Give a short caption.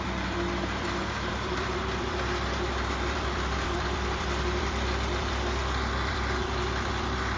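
Caterpillar D7G bulldozer's six-cylinder diesel engine idling steadily.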